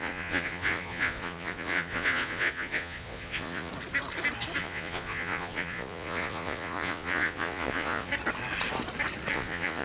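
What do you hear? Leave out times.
A flock of mallards quacking and chattering over one another without a break, mixed with calls from Canada geese.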